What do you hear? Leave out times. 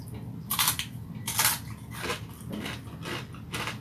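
A person eating rice by hand, up close: chewing and mouth smacks with scattered short clicks.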